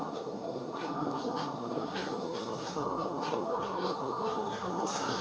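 Keurig K-Café single-serve coffee maker brewing a strong espresso-style shot: a faint, steady hum of the machine with coffee trickling into a glass mug of frothed milk.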